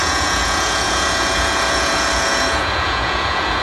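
CNC lathe milling spline teeth into a bronze shaft with a live-tool carbide form cutter: a steady run of cutting and machine drive noise. A high hiss in it stops about three seconds in.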